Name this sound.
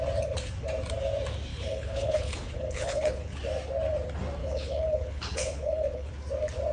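dove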